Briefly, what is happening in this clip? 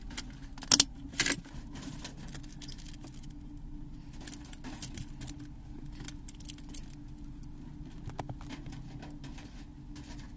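Light clicks and taps of hands handling multimeter test probes and a neckband Bluetooth earphone's wires on a hard tabletop.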